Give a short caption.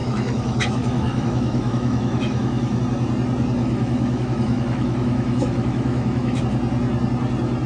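A steady low hum that holds an even pitch and level, with a few faint, scattered clicks.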